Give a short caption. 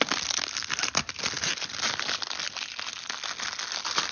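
Plastic shrink-wrap crinkling and tearing as it is peeled off a CD jewel case by hand: a continuous crackle of sharp clicks.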